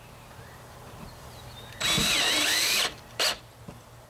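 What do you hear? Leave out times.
Bostitch cordless drill/driver run in four short bursts with a rising whine, the last the longest, with small clicks between. It is driving screws to fasten a freshwater fill hatch to the bus's steel side.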